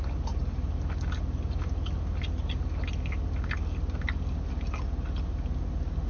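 A person biting and chewing grilled chicken, close to the microphone, with scattered small wet mouth clicks. A steady low hum runs underneath.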